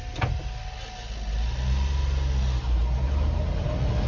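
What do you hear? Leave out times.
1993 Honda Acty kei truck's small three-cylinder engine pulling away and accelerating in gear, heard from inside the cab.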